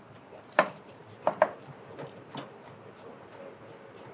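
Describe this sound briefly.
Chef's knife chopping cilantro on a cutting board.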